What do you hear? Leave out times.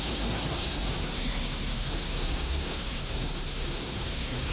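Compressed-air gravity-feed spray gun hissing steadily as it sprays primer onto a car's body panels.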